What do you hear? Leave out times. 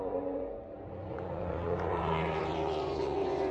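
MotoGP racing motorcycle's four-cylinder four-stroke engine passing through a corner.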